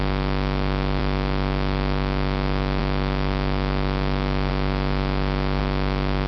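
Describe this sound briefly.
Steady electrical hum with many overtones, unchanging in pitch and level throughout.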